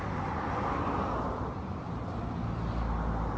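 Road traffic going by: a steady rush of passing cars, with a deeper rumble building about two and a half seconds in.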